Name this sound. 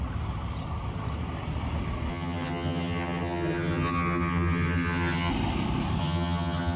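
vehicle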